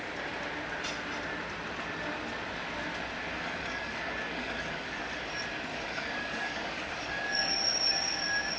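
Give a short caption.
Transrail Class 56 diesel locomotive pulling away, its engine growing gradually louder.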